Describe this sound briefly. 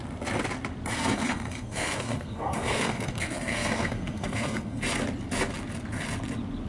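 Footsteps in snow: snow boots crunching on snow in a slow, uneven series of crunches.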